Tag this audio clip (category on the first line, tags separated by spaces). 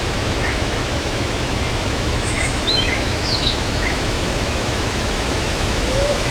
Soundscapes > Nature
Graussals 81000 Albi Park May FR-AV2 Rode ORTF thursday Prat-Graussals birds NT5 Orat Tascam Field-Recording 2025